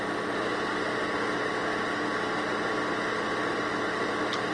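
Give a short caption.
Desoldering FETs from an ebike controller board: a steady electric hum with a fixed tone runs throughout.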